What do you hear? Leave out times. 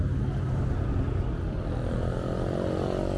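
Roadside traffic: motorcycles and cars driving past, their engines swelling and fading.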